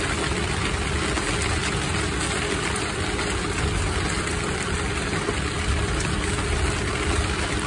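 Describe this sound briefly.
Guinea pig chewing fresh grass blades held in a hand: faint, rapid, crisp crunching over a steady low rumble.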